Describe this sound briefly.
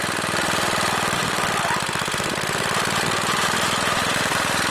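Small snowblower engine mounted on a rototiller, running.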